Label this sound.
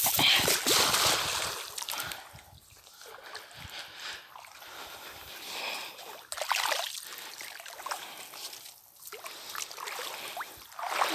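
water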